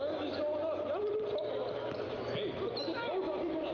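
A basketball bouncing on a gym court, with a couple of sharp hits, among men's voices talking and calling out.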